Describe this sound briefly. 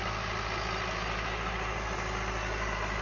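Heavy diesel engines of earthmoving machinery running steadily with a deep hum.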